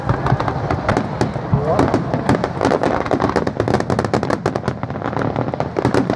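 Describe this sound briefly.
Aerial fireworks going off in rapid succession: dense crackling with repeated bangs.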